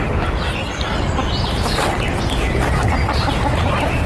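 Chickens clucking: a quick run of short clucks in the second half.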